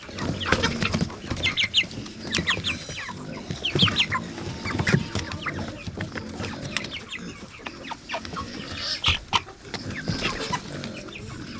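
Cornish Cross meat chickens clucking and giving many short, high calls while they feed, mixed with quick clicks and taps of beaks pecking at the feed and ground.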